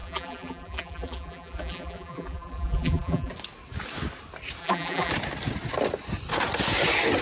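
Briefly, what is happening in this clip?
Plastic trash bags and flattened cardboard boxes being shifted and rummaged through inside a metal dumpster: irregular rustling, crinkling and scraping.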